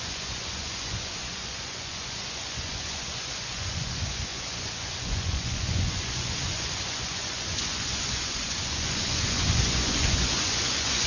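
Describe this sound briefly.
Dry common reeds rustling and brushing against each other in the wind: a steady hiss, with low gusts of wind swelling several times.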